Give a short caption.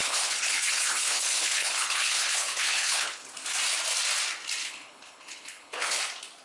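Crinkly rustling of something being handled, in irregular spurts.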